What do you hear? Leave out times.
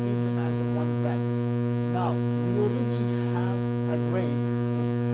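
Steady electrical mains hum with a stack of evenly spaced overtones, with a few faint scattered ticks above it.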